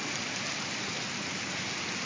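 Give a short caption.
Water falling down an artificial rock wall and splashing into a koi pond.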